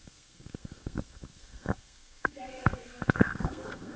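Handling noise on a lectern microphone: a run of sharp knocks and low thumps that grows louder in the second half, with a few faint voice sounds mixed in.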